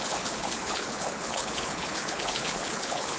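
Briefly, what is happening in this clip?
Steady rain falling during a storm, an even hiss of rainfall with many separate drop hits ticking through it.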